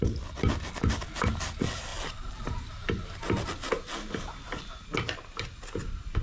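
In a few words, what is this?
mortar and pestle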